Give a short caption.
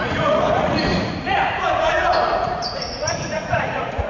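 Ball kicks and bounces on a wooden court, with players' shouts, echoing in a large sports hall.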